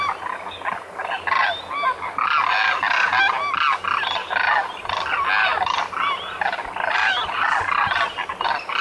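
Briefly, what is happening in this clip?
A large flock of demoiselle cranes calling, many overlapping calls running on without a break.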